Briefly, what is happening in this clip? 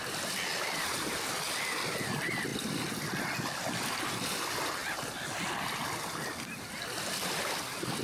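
Water lapping and splashing at the surface.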